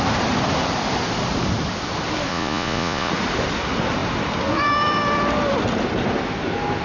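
A calico cat meowing once: a single drawn-out, level meow about four and a half seconds in, lasting about a second, over a steady background hiss.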